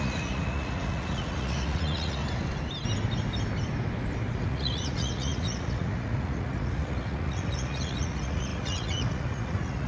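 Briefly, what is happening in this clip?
Outdoor ambience.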